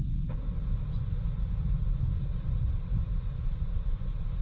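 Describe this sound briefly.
A steady, loud low rumble with a fainter hiss above it, fluttering in level throughout.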